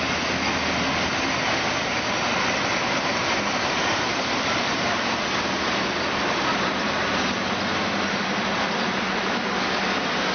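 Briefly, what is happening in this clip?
Red-and-white diesel locomotive of a passenger train running close by, a steady loud engine noise with a low hum.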